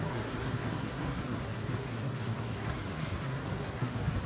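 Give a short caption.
Steady road traffic noise, a continuous low rumble of passing vehicles with no distinct events standing out.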